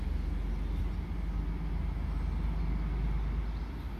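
Low, steady rumble of a pair of FS D445 diesel locomotives hauling an Intercity train as it approaches, swelling slightly and then easing off near the end.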